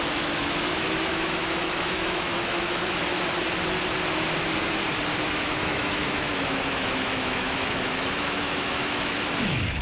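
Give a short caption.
Small toy quadcopter's motors and propellers whining steadily over a rushing hiss, heard from its own onboard camera, the pitch wavering slightly.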